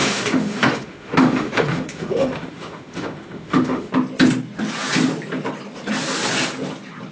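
French bulldog puppy moving about in a bathtub, knocking the shower head and hose against the tub, with sharp knocks and scrapes and a few short hissing bursts, the longest near the end.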